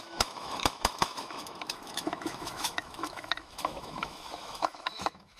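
Dense, irregular clicking and crackling over a rustling hiss, as the dry leaves and twigs of the blind brush and scrape against the camera right at the microphone.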